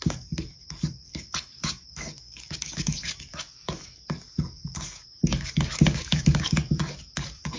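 Metal spoon stirring and scraping soft butter in a small stainless steel cup: an irregular run of clicks and scrapes several times a second that gets busier and louder about five and a half seconds in.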